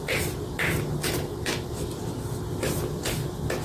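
A tarot deck being shuffled by hand: seven short sharp snaps of cards striking together, irregularly spaced, with a pause of about a second midway.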